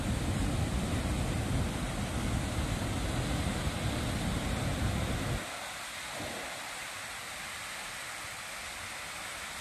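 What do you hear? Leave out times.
Rushing water of the Baitarani river cascading over rocks at the Bhimkund falls: a steady, even rush.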